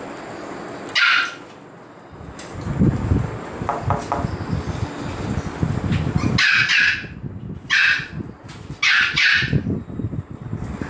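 Small dogs yapping excitedly: six short, high-pitched barks, one about half a second in and the rest coming quickly in the second half, some in pairs. Under them is the scuffle of dogs jostling in a dog bed.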